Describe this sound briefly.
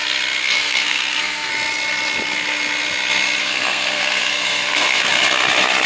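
SAB Goblin electric RC helicopter flying in to land, its motor and main rotor making a steady whine that grows louder as it approaches.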